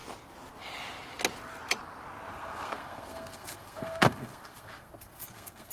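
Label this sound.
car door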